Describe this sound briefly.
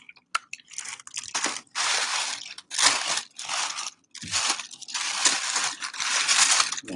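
Tissue paper and packaging being unwrapped by hand: irregular crinkling and rustling in quick bursts with brief pauses.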